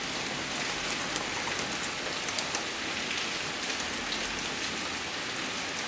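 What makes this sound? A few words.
rain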